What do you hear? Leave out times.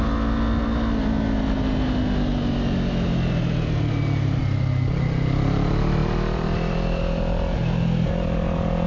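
Kawasaki Z400 parallel-twin engine under way, revs rising and falling repeatedly with the throttle, over a heavy low rumble of wind on the microphone.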